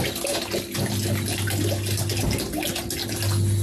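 Water pouring from a plastic bottle into a metal wok, splashing steadily.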